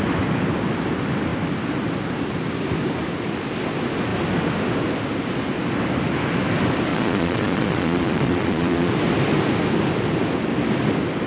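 Sea waves breaking and washing over a rocky shore: a steady rush of surf that swells gently now and then.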